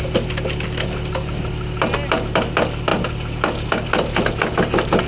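Off-road vehicle's engine running steadily under the camera, joined from about two seconds in by a quick, uneven string of sharp clicks and knocks, about three or four a second.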